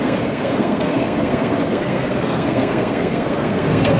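Steady background din of a busy exhibition hall, an even murmur with no distinct event.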